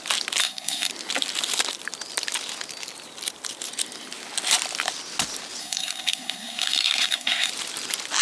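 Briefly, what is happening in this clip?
A blade chopping and prying chaga off a birch trunk.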